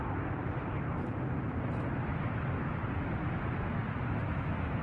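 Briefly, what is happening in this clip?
Steady, even jet roar from the four turbofan engines of a B-2 Spirit bomber taking off.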